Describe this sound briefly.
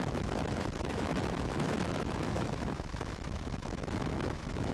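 Strong wind from a nearby tornado blowing hard across the microphone.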